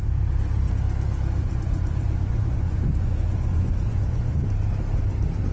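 Low, steady rumble of a large vehicle engine idling, starting abruptly a moment in.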